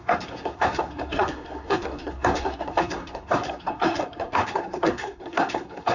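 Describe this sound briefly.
Wing Chun wooden dummy knocked again and again by forearms and hands during blocking and striking drills.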